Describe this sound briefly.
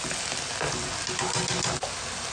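Sliced beef and onion sizzling loudly in a hot oiled frying pan as they are stirred with chopsticks.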